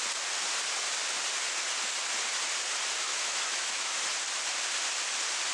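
Heavy rain pouring down on a wet paved yard and trees: a loud, steady, dense hiss.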